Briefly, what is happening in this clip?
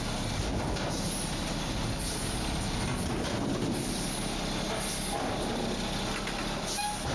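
Heil front-load garbage truck on a Mack chassis working a dumpster: the diesel engine runs under hydraulic load while the lift arms come down.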